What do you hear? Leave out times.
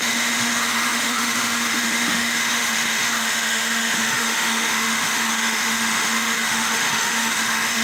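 Countertop blender blending a smoothie of greens, strawberries and coconut milk.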